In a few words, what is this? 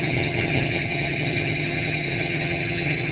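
car engine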